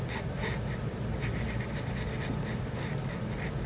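Pencil lead scratching on paper in quick, repeated shading strokes, about three or four a second, faint.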